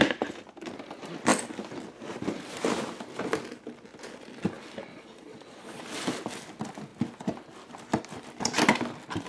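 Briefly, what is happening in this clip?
Tissue paper and cardboard packaging crinkling and rustling as a box is unpacked by hand, with irregular crackles and light knocks throughout.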